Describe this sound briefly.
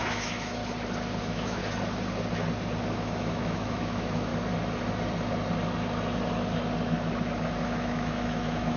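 Diesel engine of a wood chipper running steadily, with a constant low hum.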